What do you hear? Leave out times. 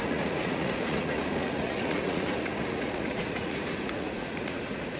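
Empty coal-coke hopper cars of a freight train rolling past at steady speed, a continuous rumble with the wheels clattering over the rail joints.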